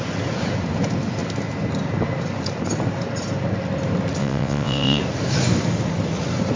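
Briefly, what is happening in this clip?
Steady engine and road noise of a moving vehicle heard from on board, with wind buffeting the microphone.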